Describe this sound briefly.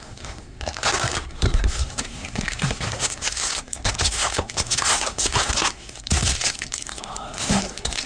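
Foil-wrapped trading-card packs from a 2018 Topps Stadium Club baseball hobby box crinkling and rustling as they are pulled out and handled.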